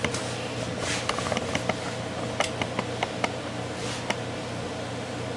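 Steady machine hum in a small room, with many scattered light clicks and taps from a handheld camera being carried and handled.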